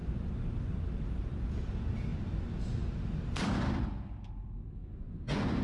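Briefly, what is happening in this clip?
Shots from a VR80 semi-automatic 12-gauge shotgun echoing off the booth's metal walls.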